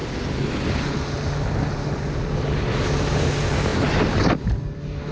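Boat engine running with a steady hum under loud wind noise on the microphone and water noise. The wind noise cuts off suddenly about four and a half seconds in, leaving the engine hum.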